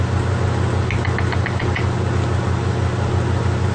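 A low, steady hum with a rapid run of about seven short, high squeaks about a second in, lasting under a second.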